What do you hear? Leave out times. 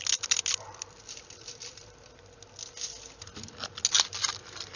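Aluminium foil tray crinkling and metal kebab skewers clicking as the loaded tray is set down and the skewers are handled, in several bursts.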